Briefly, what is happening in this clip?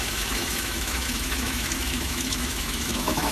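Condensate from a wood gasifier's hopper pouring steadily out of a just-opened drain valve into a plastic bucket. This is the daily draining of condensed moisture from the woodgas system.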